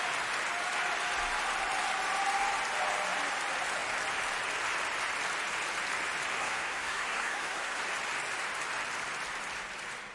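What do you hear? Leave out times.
A theatre audience applauding, steady and sustained, with a few faint voices in the crowd.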